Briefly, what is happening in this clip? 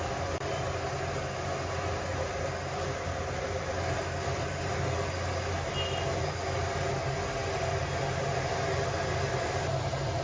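Sabudana vadas deep-frying in a large kadhai of hot oil: a loud, steady, dense sizzle over a low rumble.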